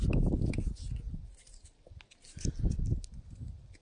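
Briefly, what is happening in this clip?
Small hand-wound tape measure being reeled back into its round case: a run of small scattered clicks and rubbing, with two spells of low rumble from handling.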